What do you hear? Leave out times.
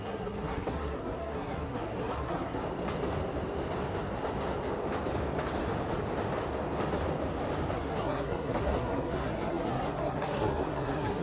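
An R160 subway car running on the track, its wheels clicking rapidly over rail joints.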